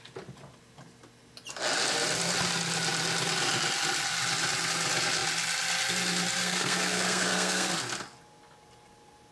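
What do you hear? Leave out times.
Electric motor of an American Flyer steam locomotive running with its wheels spinning free on test blocks, powered from a repaired No. 2 transformer.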